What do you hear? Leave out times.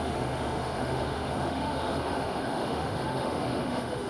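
Bulldozer's diesel engine working steadily, with a high squeal and clank from its crawler tracks.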